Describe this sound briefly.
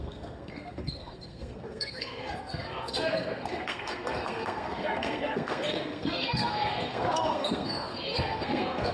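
A basketball bouncing on a hardwood gym floor during live play, its repeated sharp knocks echoing in a large hall, amid steady talk and calls from players and spectators.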